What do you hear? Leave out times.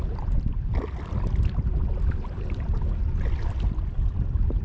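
Kayak under way: small, irregular water splashes and drips from the paddling over a loud low rumble of wind buffeting the microphone.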